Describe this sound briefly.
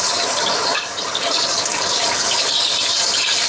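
Sliced ginger sizzling and crackling in hot oil in a wok, with a metal spatula scraping the pan now and then. A range hood fan runs steadily underneath.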